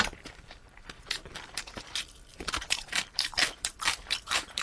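Close-miked crunching as shell-on soy-marinated armored shrimp (ttak-saeu) are chewed: a run of irregular sharp crackles, sparse at first and denser after about a second.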